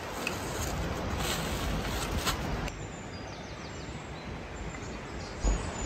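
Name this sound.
spoon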